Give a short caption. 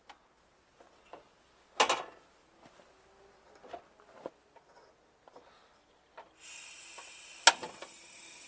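Clinks and knocks as a portable propane tabletop grill is handled and set up.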